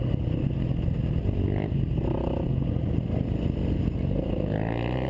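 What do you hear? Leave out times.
Dirt bike engine heard from on the bike while riding a rough trail, its pitch rising and falling again and again as the throttle is opened and closed, with clatter from the bike over the rocky ground.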